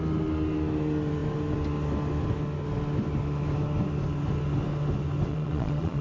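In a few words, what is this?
boat engine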